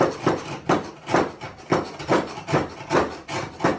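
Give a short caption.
A hand chisel paring wood on a corner bridle joint back to the gauge line.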